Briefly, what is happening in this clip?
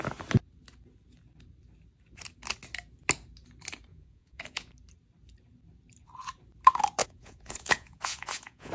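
Close-up handling of skincare products and packaging: sharp taps and clicks of small plastic bottles and cardboard boxes.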